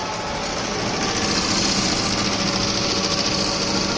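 Vidya sewing machine running, stitching with a fast, steady rhythm that picks up a little about a second in.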